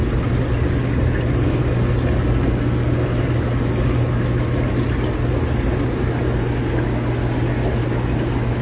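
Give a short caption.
Aquarium equipment running in a room full of fish tanks: steady trickling, bubbling water over a constant low hum.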